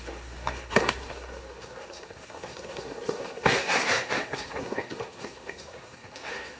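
Kittens' paws pattering, skittering and scrabbling on a laminate wood floor as they play and chase, with a louder scuffle about halfway through. A low hum from the camera lens's vibration reduction runs under the first two seconds.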